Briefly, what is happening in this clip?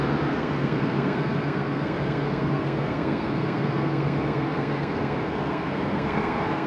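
Airbus A350-900's Rolls-Royce Trent XWB turbofans at climb thrust.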